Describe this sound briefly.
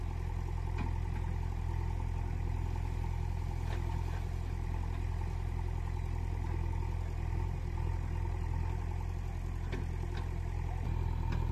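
Steady low engine drone of an idling heavy vehicle, with scattered light clicks.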